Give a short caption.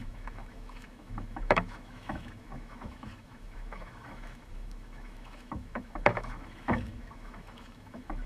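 Kayak being paddled.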